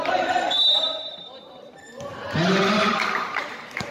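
Sounds of a youth basketball game on a concrete court: a basketball bouncing, voices calling out loudly for about a second past the middle, and a brief high squeal about a second in.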